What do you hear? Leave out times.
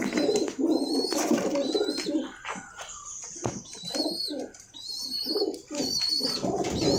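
Many domestic high-flyer pigeons cooing in a loft.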